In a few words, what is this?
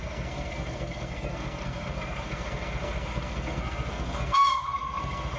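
steam locomotive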